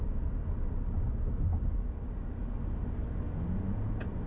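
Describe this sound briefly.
Steady road and engine noise of a car cruising on a freeway, heard from inside the cabin.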